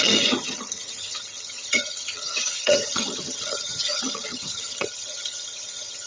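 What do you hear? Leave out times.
A steel spoon stirring fresh pigeon peas and onions in a clay pot.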